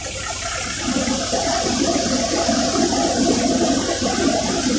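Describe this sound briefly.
Belt-driven wheat thresher running.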